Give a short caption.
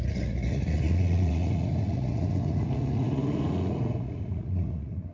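A 1963½ Ford Galaxie's carbureted engine running as the car pulls out and drives off.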